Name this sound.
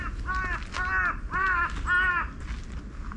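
crow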